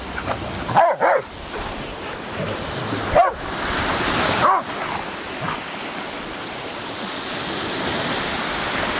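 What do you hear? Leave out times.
Dogs barking at play in short, sharp barks.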